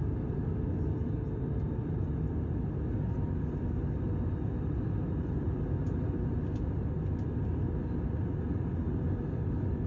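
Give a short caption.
Steady cabin noise inside an Airbus A321 on descent: the even hum of the jet engines and rushing airflow, with a faint steady tone over it.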